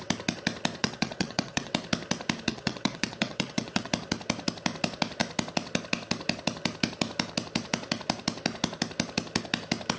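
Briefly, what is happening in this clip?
Model vacuum (flame-licker) engine running steadily, its burner flame drawn into the cylinder on each stroke.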